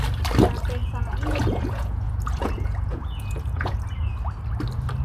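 Water in a small kiddie pool splashing, trickling and dripping as a toddler plays in it: irregular small splashes and drips, the biggest at the very start and again just under half a second in.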